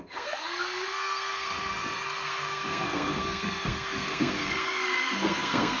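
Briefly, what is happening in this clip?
Cordless drill-driver motor running with a steady whine, driving screws into a wooden bed ladder's rail.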